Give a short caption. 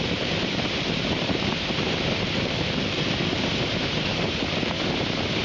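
Steady rush of wind on the microphone of a moving 2003 Harley-Davidson V-Rod motorcycle, with the bike's engine and road noise blended under it.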